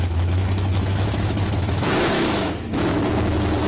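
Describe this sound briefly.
A Fox-body Ford Mustang drag car's engine runs at the line, holding a steady rumble with a couple of brief blips.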